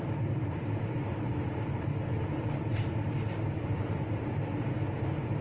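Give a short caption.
Steady hum and rush of a clean room's air-handling blower, with a few light clicks scattered through.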